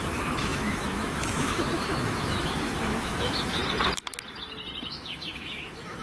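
Small birds chirping over a steady outdoor background hiss. About four seconds in there is a sharp click, after which the background drops away and a few short chirps and whistled glides stand out more clearly.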